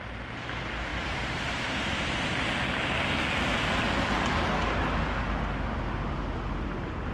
Soundscapes > Urban
Car driving by recorded in an urban area.
car, traffic, vehicle